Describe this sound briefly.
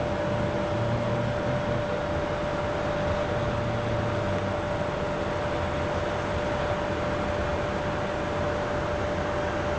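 Steady rush of air and machinery hum with a constant whine over it: the ventilation and systems noise of a parked, powered-up Boeing 767-300 freighter's flight deck.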